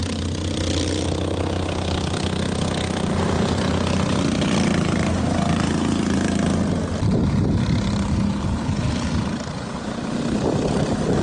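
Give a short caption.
Several small junior sprint car engines running as the cars lap a dirt oval.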